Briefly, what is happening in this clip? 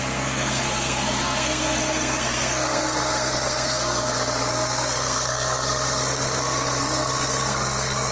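Steady engine-idling sound of the kind played along with a remote-control toy loader, with a low tone that steps up and down over and over beneath it.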